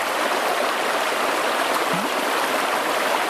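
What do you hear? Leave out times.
A shallow rocky stream rushing steadily over stones and through a set net.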